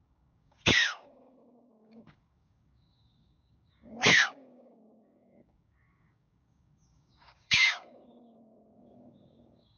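Stone marten caught in a wire cage trap, screaming: three short, sharp cries about three and a half seconds apart, each falling in pitch. These are the distress cries of the trapped animal.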